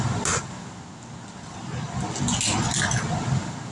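An egg cracked open into a mixing bowl: one sharp crack about half a second in, then a couple of softer clicks and taps near the end.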